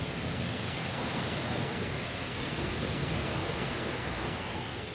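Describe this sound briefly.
Pressure washer jet spraying a car wheel and tyre.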